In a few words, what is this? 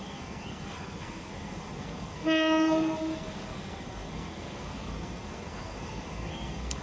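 train horn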